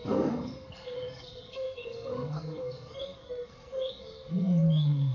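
A big cat gives three low growls: a short one about half a second in, another around two and a half seconds in, and the loudest, a longer falling growl near the end. Birds chirp over and over behind it.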